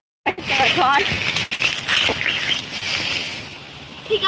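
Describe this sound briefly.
Children's voices talking and calling out, with indistinct words.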